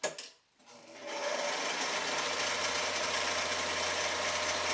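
A click, then an electric Singer sewing machine starts up about a second in and runs steadily at speed, its motor humming under the rapid clatter of the needle mechanism.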